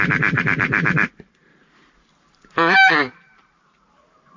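Waterfowl calling: a fast, even run of honking notes, about nine a second, stops about a second in, followed by one drawn-out honk about two and a half seconds in.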